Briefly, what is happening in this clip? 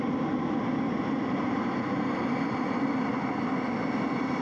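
Madrid Metro 8000-series train running into the station and along the platform.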